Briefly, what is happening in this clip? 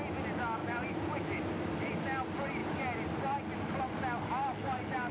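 A massed field of hundreds of off-road motorcycles (enduro and motocross bikes) racing at full throttle: a dense, continuous drone of many engines at once, their pitches constantly rising and falling as riders shift and rev.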